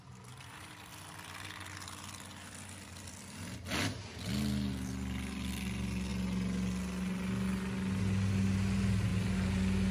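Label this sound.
monster truck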